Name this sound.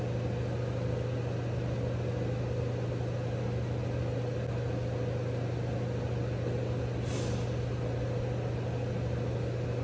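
machine hum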